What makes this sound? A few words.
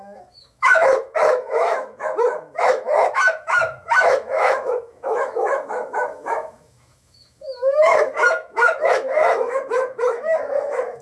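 dog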